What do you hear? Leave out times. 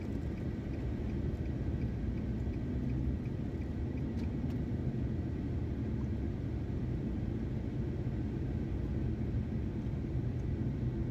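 Steady low rumble of road and engine noise heard inside a moving car's cabin.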